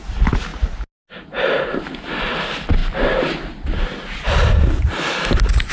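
A hiker's heavy breathing while climbing steep ground, with a few short scuffs and knocks. The sound drops out briefly about a second in.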